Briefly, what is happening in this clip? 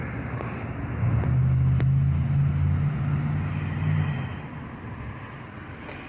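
A motor vehicle's engine rumble with a low hum.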